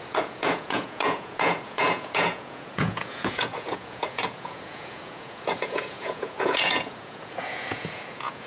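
Rubber mallet striking the cast-aluminium side cover of a Polaris 400 engine about seven times in quick succession to jar it loose, then a few lighter metal clicks and knocks as the cover is worked off the crankcase.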